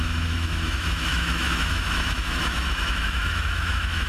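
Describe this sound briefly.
Steady drone of a light propeller aircraft in flight, heard from a camera mounted outside on the wing, with wind rushing over the microphone.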